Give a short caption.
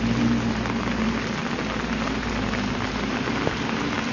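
Steady rain falling on a flooded paved street, with a low steady hum underneath.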